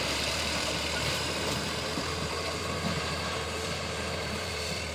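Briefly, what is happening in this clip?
Caterpillar D6D bulldozer's six-cylinder diesel engine running under load as it works dirt, a steady low drone.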